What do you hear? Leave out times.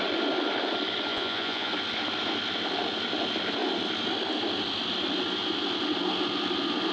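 A stainless-steel colloid mill for chili paste running under load, its electric motor and grinding rotor making a loud, steady mechanical whine while it grinds dried chilies into paste.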